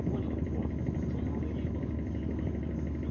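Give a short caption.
Steady low rumble of an excursion motor ship's engine, heard on board while the ship is under way.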